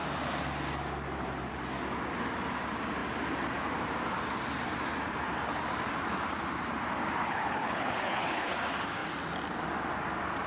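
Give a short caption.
Steady road vehicle noise, a continuous hum and rush that rises and falls slowly without breaks.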